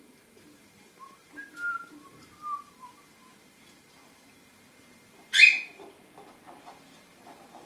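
Young cockatiels chirping, a run of short whistled notes that rise and fall, then a single sudden, loud, harsh burst about halfway through, followed by faint scattered chirps.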